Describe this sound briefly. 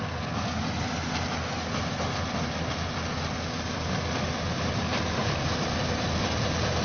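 Yanmar combine harvester running while harvesting corn.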